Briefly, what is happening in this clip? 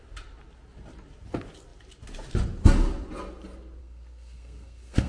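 Half a dozen knocks and clunks as a sheet-metal blower housing and a cordless impact driver are carried and handled.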